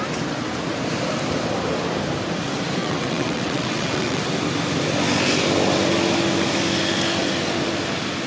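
Steady outdoor background rumble and hiss that swells about halfway through, when a faint low hum joins it.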